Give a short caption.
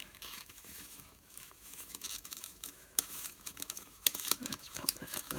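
Paper pages rustling and crinkling, with many small irregular clicks and taps, as hands push a folded paper signature into a journal's twine binding.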